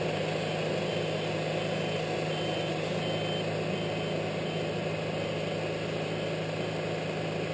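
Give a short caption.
Wood-Mizer LT70 portable band sawmill running steadily as its band blade cuts a pine log.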